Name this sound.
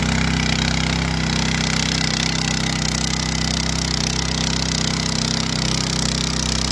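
tiller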